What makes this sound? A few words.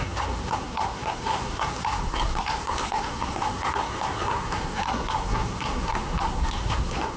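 horse hooves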